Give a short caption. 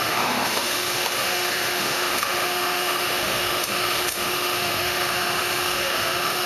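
Steady machinery noise of a pail-filling line, the net-weight filler and conveyors running.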